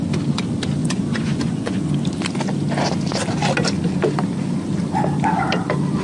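Hands digging and scooping wet mud from a hole: scattered soft squelches, clicks and knocks, over a steady low hum.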